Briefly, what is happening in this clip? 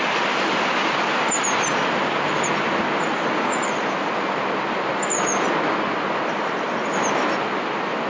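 Outdoor ambience: a steady rushing background noise.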